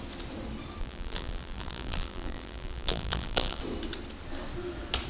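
Keystrokes on a computer keyboard, a handful of light clicks with pauses between them, over a low steady hum.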